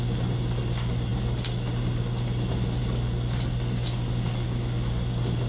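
A steady low background hum with a few faint, light clicks scattered through it.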